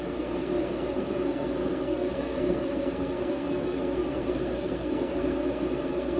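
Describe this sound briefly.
A steady mechanical hum with several held tones over a low rumble and an even hiss, unchanging throughout.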